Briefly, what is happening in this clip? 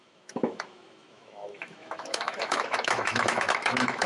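A few sharp tennis ball strikes.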